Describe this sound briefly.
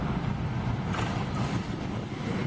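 Diesel locomotive's air horn sounding two long chord blasts.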